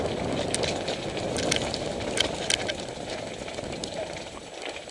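Mountain bike riding over a rough, stony lane: a dense rumble of tyres and frame vibration with scattered sharp clicks and rattles of stones and bike parts, easing off about four and a half seconds in.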